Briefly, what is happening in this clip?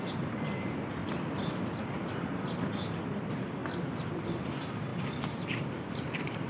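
Outdoor garden ambience: small birds chirping with short, scattered high calls over a steady low background rumble.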